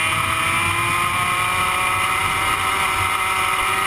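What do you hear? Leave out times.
100cc two-stroke kart engine heard from on board at racing speed, revving high and dropping in pitch several times as the driver lifts for corners.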